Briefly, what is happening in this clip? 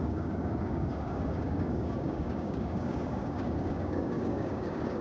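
A long freight train of empty steel box wagons rolling past close by behind a Class 66 diesel locomotive: a steady, loud rumble and clatter of wheels on the rails.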